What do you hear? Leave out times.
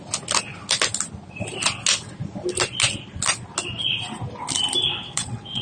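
Irregular sharp clicks and snaps of 3D puzzle sheets being handled, as pieces are pressed out of their frames and the sheets tap together, about a dozen in all.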